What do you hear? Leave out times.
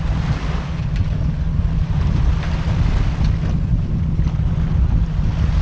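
Wind rumbling on the microphone, with small lake waves washing and lapping on a sandy shore.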